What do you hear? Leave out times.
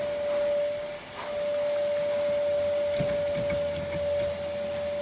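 A steady single-pitched whine or hum, broken off briefly a few times.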